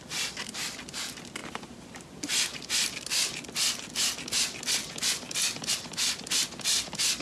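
Plastic trigger spray bottle squirting over and over in quick short hisses, about three a second, fainter at first and stronger from about two seconds in.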